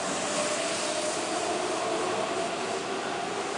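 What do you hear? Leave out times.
Keihan 7200 series electric train pulling out of a station, its VVVF inverter-driven traction motors whining in several tones that shift in pitch over the steady noise of the wheels on the rails.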